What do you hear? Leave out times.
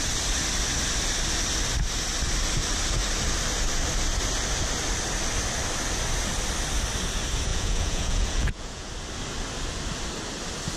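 Steady rush of water from a waterfall and the rocky stream below it, with wind rumbling on the microphone. The sound changes abruptly a few times.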